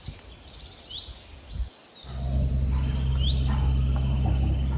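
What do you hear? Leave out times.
Small birds chirping and twittering in quick, repeated short calls.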